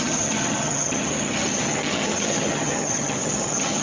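Chalk scratching on a blackboard as a word is written: short scratchy strokes, one about every half second, over a faint steady high-pitched tone.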